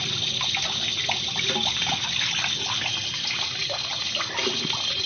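Water splashing and sloshing in a plastic basin as hands swish a lorikeet through it for a bath, many small irregular splashes over a steady watery hiss.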